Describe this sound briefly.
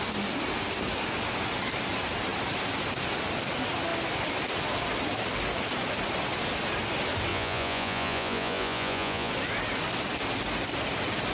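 Steady rain falling on a wet wooden deck and shelter roofs, an even hiss with scattered drop ticks.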